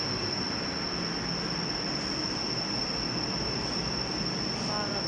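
Steady rushing noise with a continuous high-pitched whine, machine-like.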